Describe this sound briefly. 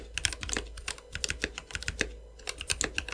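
Fast, steady typing on a mechanical keyboard fitted with XDA-profile Coral Sea keycaps, at about 80 words a minute. It is a continuous run of key clacks with a few short pauses.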